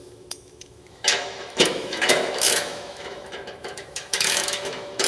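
Ratcheting wrench clicking as it tightens a 13 mm nut on the eye bolt of a snow plow trip spring. It comes in short bursts of clicks starting about a second in.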